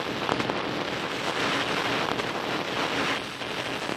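Steady rushing noise with a low rumble underneath, like wind or surf, dipping slightly about three seconds in.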